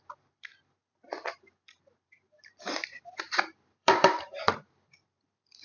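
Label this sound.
chewing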